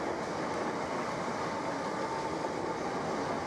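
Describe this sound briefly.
Southeastern Electrostar electric multiple-unit trains running past a platform: a continuous rumble and clatter of wheels on the track, with a high electric whine that bends up and down.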